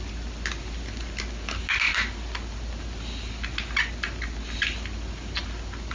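Light clicks and crinkles of small makeup packaging being handled and opened by hand, with a cluster of sharper clicks about one and a half seconds in.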